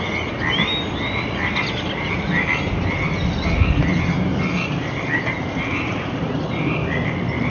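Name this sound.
frog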